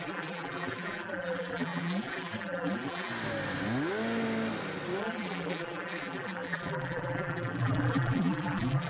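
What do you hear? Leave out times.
Vintage snowmobile's two-stroke engine running.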